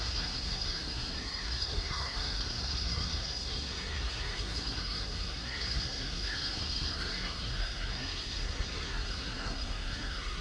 General atmosphere with kids and construction work.
Binaural recording.
Den Haag, Netherlands, 28 August 2017